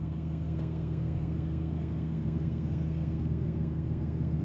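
Steady low machine hum, an even drone that does not change.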